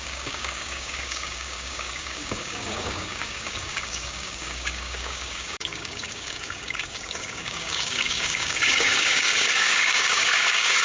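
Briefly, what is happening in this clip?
Whole snakehead fish deep-frying in a wok of hot oil.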